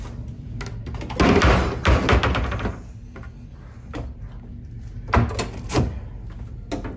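A wooden cabinet door and the compartment doors of a small fridge-freezer behind it being opened by hand. Two loud clunks with a brief rattle come about a second in, then two more knocks a little past the middle.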